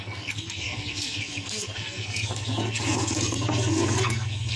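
A crowded flock of young Rhode Island Red chickens peeping and clucking, with many short falling peeps overlapping.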